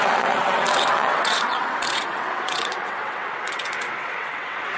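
Knox Handroid motorcycle gloves being worked on and their wrist closures fastened: a few short scratchy rasps and a quick cluster of clicks, over a steady rushing background.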